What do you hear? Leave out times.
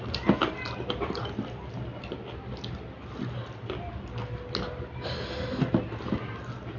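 Close-up eating sounds: chewing and crunching a mouthful of rice with fried vegetables eaten by hand, with many small wet mouth clicks.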